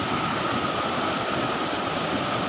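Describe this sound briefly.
Waterfall and rocky cascade water rushing in a steady, continuous wash.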